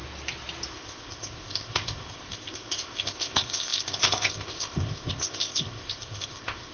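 Hot oil crackling and spitting in a steel kadai as fried fish is lifted out with a spatula: scattered sharp ticks, thickest midway, with clicks of the steel spatula against the pan, over a steady low hum.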